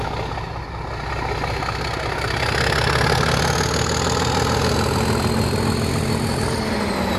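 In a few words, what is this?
diesel locomotive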